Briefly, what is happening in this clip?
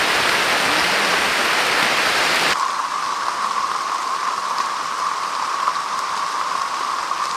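Heavy rain falling steadily on open water and foliage, an even hiss.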